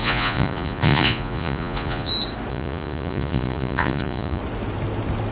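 Electric fan being handled and set up: a few knocks and clicks, the loudest about half a second in, and a short high beep about two seconds in, over a low steady hum.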